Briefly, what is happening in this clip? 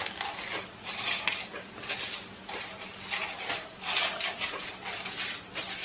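Thin plastic sheet crinkling and rustling irregularly as fingers press it into a drinking glass to line it.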